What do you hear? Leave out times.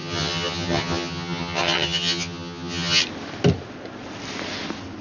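Handling noises.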